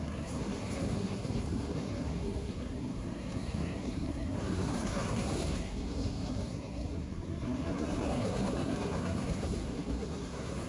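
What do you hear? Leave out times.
Norfolk Southern freight train of autorack cars rolling past.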